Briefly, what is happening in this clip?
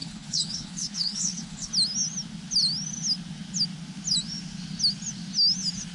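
Large niltava nestlings begging at the nest.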